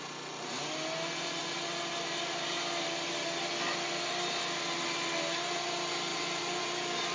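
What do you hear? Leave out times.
An engine running steadily at a high, even speed together with a loud hiss.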